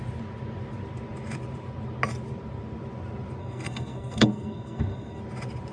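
A freshly made knife slicing thin curls from a small piece of material on a wooden board, over a steady low hum. Three short sharp clicks come about a third of the way in, about two-thirds in and just after, the middle one the loudest, as the blade cuts through and meets the board.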